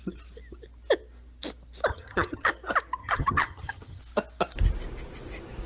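A person giggling in a quick run of short, breathy squeaks, each falling in pitch and coming thickest near the middle. Near the end a steady low rumble takes over.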